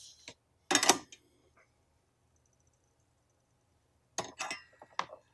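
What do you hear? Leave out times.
Small metal tools clinking and clattering on a workbench during soldering, in two bursts.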